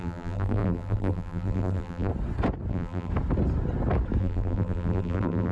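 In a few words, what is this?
wind noise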